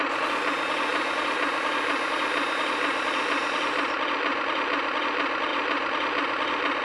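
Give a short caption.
Remote-control Tiger tank model running, a steady engine-like sound with a faint repeating pattern that carries on unbroken as the tank drives, heard close up from the tank itself.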